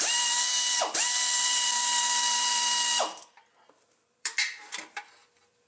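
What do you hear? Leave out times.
Air ratchet spinning out the bolts that hold the valve body of a Mercedes 722.6 five-speed automatic transmission.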